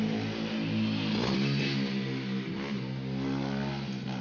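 Single-cylinder motorcycle engine running with a loud, steady exhaust note. Its pitch dips and recovers slightly twice as the throttle eases and opens.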